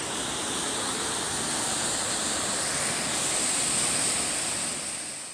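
Small waterfall pouring into a rocky river pool: a steady loud rush of falling water, swelling slightly midway, then fading and cutting off abruptly near the end.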